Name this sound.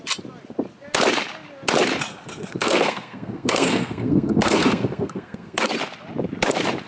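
gunshot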